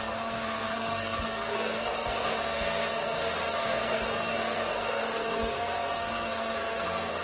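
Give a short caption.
Countertop electric blender running steadily at full speed, grinding shallots and garlic into a paste, its motor giving a steady high whine.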